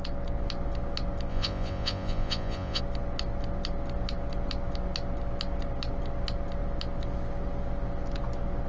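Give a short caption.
KP Republic keycap on a mechanical switch, pressed repeatedly by hand and clicking.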